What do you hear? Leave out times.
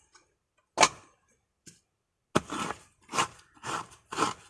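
Coconut meat being pried out of halved coconut shells for copra with a sharp prying tool: irregular sharp cracks and scraping strokes in clusters.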